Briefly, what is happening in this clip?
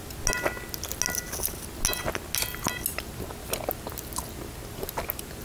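Close-up eating sounds of rice noodles: slurping and chewing.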